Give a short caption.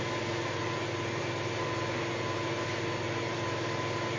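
Steady mechanical room hum with several fixed tones.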